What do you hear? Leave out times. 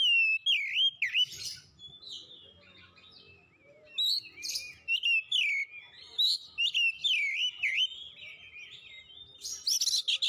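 Oriental magpie-robin singing continuously and loudly.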